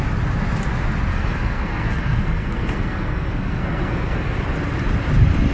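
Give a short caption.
Steady low drone of a helicopter flying overhead at a distance.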